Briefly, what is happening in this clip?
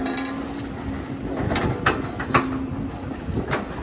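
Building demolition: irregular crunches, cracks and crashes of debris being broken and dropped, over the intermittent low hum of heavy machinery's engine.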